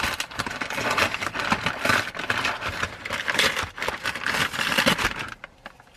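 Crinkling and rustling of a mailed package's paper packaging handled by hand, a dense run of crackles that stops about five and a half seconds in.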